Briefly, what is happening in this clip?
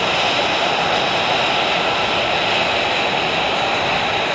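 F-35C Lightning II's single Pratt & Whitney F135 turbofan running at ground idle: a steady rushing jet noise with a high whine on top. It breaks off for an instant several times, and its loudness shifts a little after each break.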